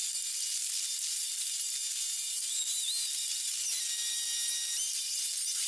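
High-pitched hiss dotted with rapid ticks and short chirping glides, with a thin steady whistle-like tone lasting about a second near the middle. This fits ambient quay sound sped up along with an 80x time-lapse.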